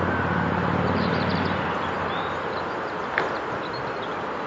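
Outdoor ambience: a low distant engine hum that fades away over the first two seconds or so, a few faint bird chirps, and one brief sharp sound about three and a half seconds in.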